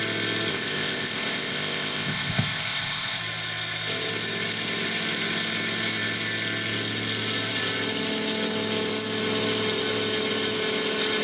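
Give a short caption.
CNC mill with a rotary fourth axis spinning a Stone Hopea burl wood ring blank against a cutting tool on a clearance pass: a steady machine whine with the hiss of wood being cut.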